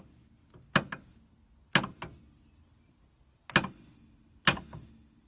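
Hammer blows on a wooden block, driving a new kingpin bearing race into a Suzuki Jimny's steel swivel hub: about seven sharp strikes roughly a second apart, with a longer pause in the middle, several followed by a lighter knock.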